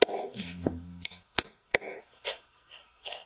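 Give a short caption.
A metal scraper blade working the edge of a leather shoe sole and heel by hand.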